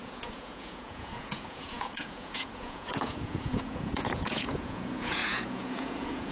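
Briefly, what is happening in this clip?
Irregular clicks, taps and rubbing as an antique Willcox & Gibbs sewing machine, its thread spool and a piece of denim are handled.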